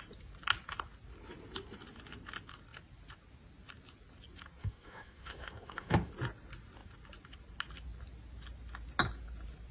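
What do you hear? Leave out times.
African pygmy hedgehog eating dry kibble from a ceramic bowl: faint, irregular small crunching clicks.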